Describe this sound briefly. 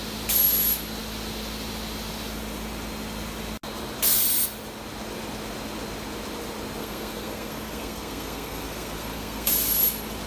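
Automatic powder coating booth running.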